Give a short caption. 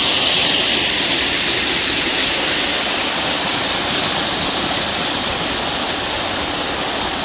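Small waterfall and mountain stream rushing over granite rock in a steady, even roar of water.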